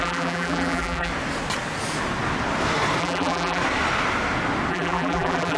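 Outdoor background noise, like distant traffic, swelling and fading, with a single small click about one and a half seconds in.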